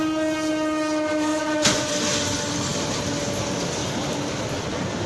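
Train horn sounding one steady tone, cut by a loud crash about one and a half seconds in as the train strikes an excavator at a level crossing. After that comes dense noise of the train running on, with the horn still sounding in broken stretches.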